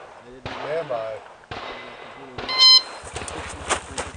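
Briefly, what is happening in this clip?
Rapid pistol fire, mostly in quick pairs, with steel targets ringing briefly after some hits.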